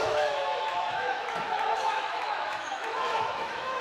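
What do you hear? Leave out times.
A basketball bouncing on a hardwood gym floor during play, under a continuous din of spectators' and players' voices in a gymnasium.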